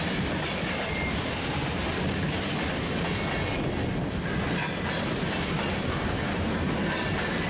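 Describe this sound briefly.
A train rolling past at a steady pace, loud and continuous, with steel wheels clicking irregularly over the rail joints.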